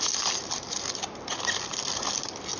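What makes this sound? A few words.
aluminium foil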